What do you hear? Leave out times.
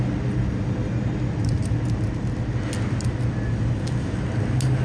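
Small metallic clicks and clinks of a split ring and treble hook being worked with split-ring pliers onto a bottle-cap lure, with one sharper click late on, over a steady low hum.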